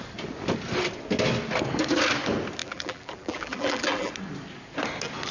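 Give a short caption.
Irregular clicks, taps and light knocks with rustling in between: hands handling tools and parts.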